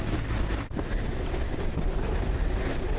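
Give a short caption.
Heavy rain pelting a vehicle's windshield and roof, with wind rumbling against the car, heard from inside the cabin.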